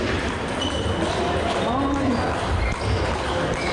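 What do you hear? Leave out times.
Table tennis rallies in a sports hall: the ball clicking sharply off the bats and table again and again, with short high shoe squeaks and low thumps of footwork on the hall floor. Indistinct chatter and play from other tables carry through the hall.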